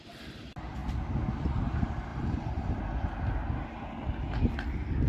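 Low, uneven rumble of an airport bus at the stop, with wind on the microphone, swelling about half a second in. A brief sharp sound comes near the end.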